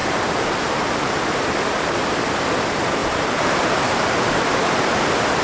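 Fast, turbulent glacial meltwater river rushing over rapids: a loud, steady rush of water that sets in abruptly just after the start.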